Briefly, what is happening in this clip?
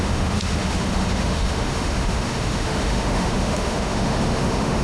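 Rain falling steadily.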